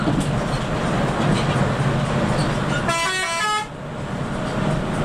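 Steady bus engine and road noise heard from inside the driver's cab. About two and a half seconds in, a multi-note bus horn sounds for under a second, stepping quickly through several pitches.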